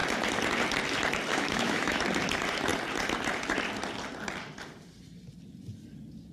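Audience applauding, many hands clapping, fading out about five seconds in, leaving quiet room tone.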